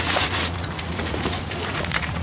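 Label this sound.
plastic bag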